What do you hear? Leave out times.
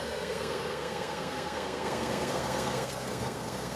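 Bobcat compact track loader's diesel engine running under load while its hydraulic rotary brush cutter spins, shredding tall grass and weeds.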